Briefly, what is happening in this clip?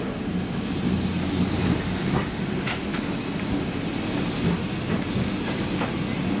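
Vintage electric tram (a Lisbon route 28 Remodelado car) running along its street rails, heard from on board: a continuous rumble and rattle of the car and wheels.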